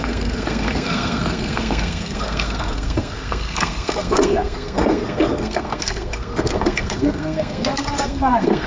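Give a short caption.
Steady rush of wind and tyre noise from a mountain bike rolling along a concrete road.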